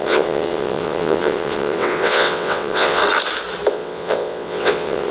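Light metallic clicks and knocks, about eight at uneven intervals, from the metal hasp and latch of a small Louis Vuitton hard-sided trunk being fingered and worked open.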